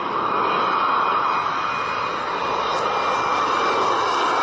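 Twin-engine regional jet (Embraer E-Jet) on final approach with gear down, its turbofans giving a steady jet roar with a high fan whine on top. The roar builds over the first second as the jet nears, and the whine sinks slightly in pitch toward the end.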